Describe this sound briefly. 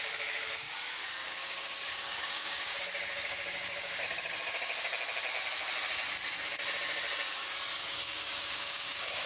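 Electric angle grinder running, its motor pitch repeatedly sagging and recovering as a wooden dowel is pressed against it under load.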